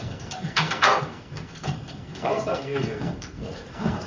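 Indistinct chatter of students' voices in a classroom, with two sharp knocks close together about a second in.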